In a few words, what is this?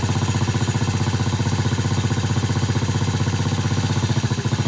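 ATV engine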